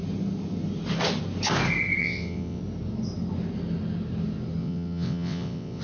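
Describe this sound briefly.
A karateka's kata movements.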